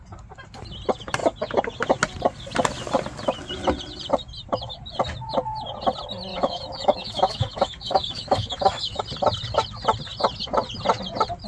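Broody hen clucking in short, rapid pulses after being disturbed, while her chicks, pushed out from under her wings, peep busily. A dense high peeping starts about three and a half seconds in.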